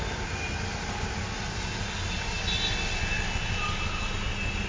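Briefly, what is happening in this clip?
Road traffic heard from inside an auto-rickshaw on a flooded road: the rickshaw's engine running with a steady low rumble, car horns tooting now and then, and tyres hissing through standing water.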